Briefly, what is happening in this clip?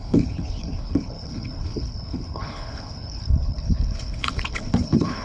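Steady high-pitched insect chirring from the marsh grass, over scattered knocks and clicks of fishing gear handled on a plastic kayak.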